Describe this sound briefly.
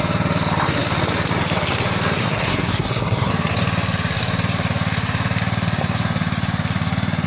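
Small engine of a motorized hauling cart running steadily under a load of oil palm fruit bunches.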